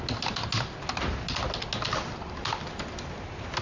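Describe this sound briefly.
Typing on a computer keyboard.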